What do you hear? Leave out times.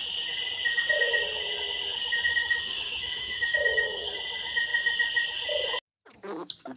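A dense chorus of birds and insects.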